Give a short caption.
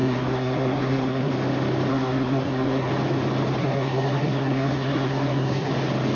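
Ski-Doo Tundra LT 600 ACE snowmobile, a four-stroke three-cylinder, running under way along a trail, over a steady rushing noise.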